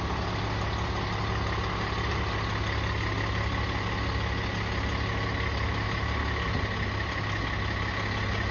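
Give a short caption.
Diesel engine of a MAN crane truck running steadily, powering the hydraulics of its Palfinger loader crane, a constant low hum with a steady higher whine over it.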